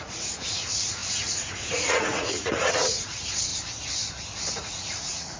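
Carbon pole of a Preston Pro Type 310 rubbing in uneven strokes as it is shipped back hand over hand while a hooked fish is played. The noise stops shortly before the end.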